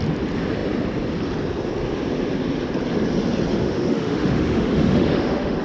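Rough surf breaking and washing up the beach, with wind buffeting the microphone; the surf swells a little louder about four to five seconds in.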